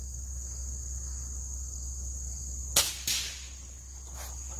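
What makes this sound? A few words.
rifle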